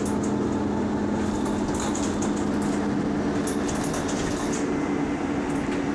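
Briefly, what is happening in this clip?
Arriva London T-class double-decker bus heard from the upper deck on the move: the engine and its radiator cooling fan give a steady drone with humming tones.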